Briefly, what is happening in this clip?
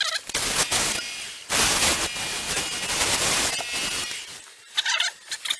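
Sanding pad pressed against a sugar pine bowl spinning on a lathe.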